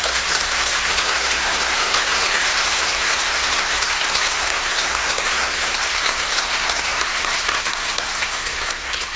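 Large seated audience applauding, a dense clatter of many hands that starts suddenly and thins out near the end.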